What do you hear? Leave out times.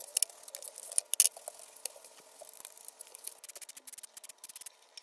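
Scattered scraping, clicks and light knocks as a wire brush scrubs a truck's front wheel hub and the hub is handled, with a faint steady hum underneath. This is the hub being cleaned out after its old bearing races were removed.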